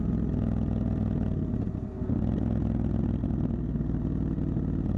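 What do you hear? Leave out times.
Triumph Scrambler 1200 XC's 1200 cc parallel-twin engine under way, pulling up in pitch and dropping back at each gear change, again and again, with spells of easing off between.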